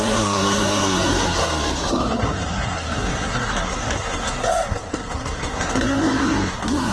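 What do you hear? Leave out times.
Dirt bike engine under way on a trail, its pitch rising and falling again and again as the throttle is opened and closed.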